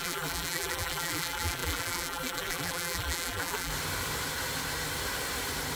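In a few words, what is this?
garden hose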